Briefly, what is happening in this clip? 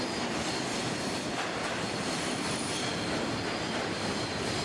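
R62 subway train pulling into the station and braking: a loud, steady rumble of steel wheels on rail, with high wheel squeals coming and going throughout.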